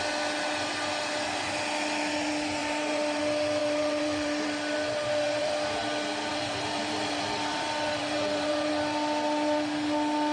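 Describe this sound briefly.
CNC router spindle running steadily while its bit carves relief patterns into a solid wood door panel: a steady motor whine over the constant hiss of the cutter through the wood.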